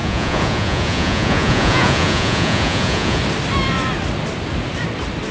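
Surf washing and breaking over rocks along the shore, a steady rushing noise. A few short high bird calls come through it about halfway in and again near the end.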